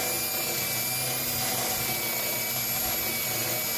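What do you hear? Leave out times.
Cordless drill with a 3/8-inch twist bit boring slowly through a steel mower frame, running steadily with its pitch shifting as the bit bites.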